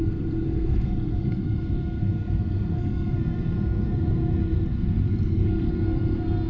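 Boeing 777-300ER's GE90-115B turbofan engines at takeoff thrust, heard from inside the cabin as a steady low rumble with a steady hum, as the jet rotates and lifts off.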